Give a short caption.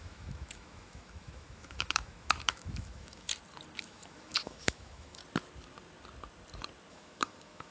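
Close-miked biting and chewing of a hard, brittle stick: sharp cracks and snaps come in scattered clusters.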